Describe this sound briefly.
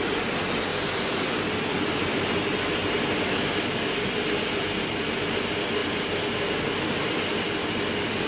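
Heidelberg Speedmaster SM 102 sheet-fed offset press running steadily: an even mechanical whir with a low hum underneath, no change in speed.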